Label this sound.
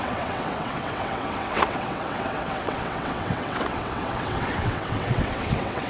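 ambient noise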